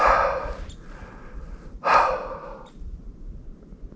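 A person breathing out heavily twice, about two seconds apart.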